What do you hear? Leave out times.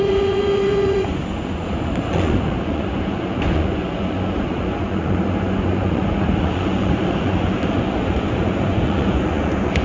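Mexico City Metro Line 2 train running, a continuous rumble with a few sharp clicks.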